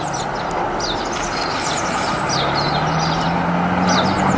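Birds chirping outdoors: scattered short, high, downward-sliding chirps over a soft background hiss and a faint low steady hum.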